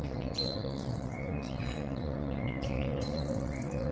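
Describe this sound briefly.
Small birds chirping in short, scattered calls over a steady low background noise.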